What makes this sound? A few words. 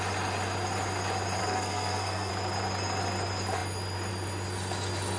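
drilling rig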